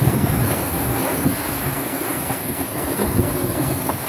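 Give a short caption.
Cattle plunging and swimming through a cattle dipping vat: the dip liquid splashes and sloshes steadily. People's voices call in the background.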